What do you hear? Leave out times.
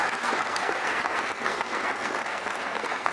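Theatre audience applauding at a curtain call.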